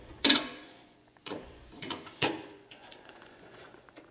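Steel extension spring clinking and ringing as its hooks are set into the plow blade and push tube: three sharp metallic clinks about a second apart, the first the loudest.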